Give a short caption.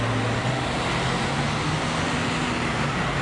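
Street traffic noise: a steady rumble of vehicles with a low engine hum.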